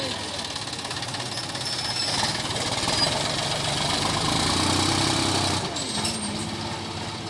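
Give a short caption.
Farm tractor's diesel engine running under load as its front loader digs and lifts soil.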